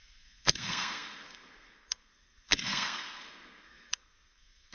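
Three pistol shots about two seconds apart, each followed by a long echo fading through the surrounding woods, with a faint sharp click between each pair of shots.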